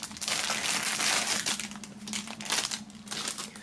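Clear plastic film crinkling and crackling as it is pulled off a folded cloth flag by hand. The crinkling is dense for about three seconds, then thins out into a few quieter crackles.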